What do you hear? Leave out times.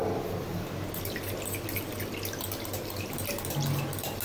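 Wire whisk beating yogurt thinned with a little water in a glass bowl.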